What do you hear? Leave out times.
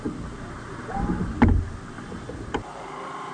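Motorcycle engine running at low speed as the bike rolls onto the verge.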